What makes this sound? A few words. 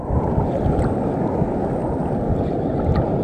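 wind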